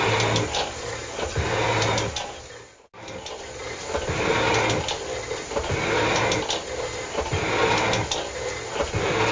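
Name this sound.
metal shaper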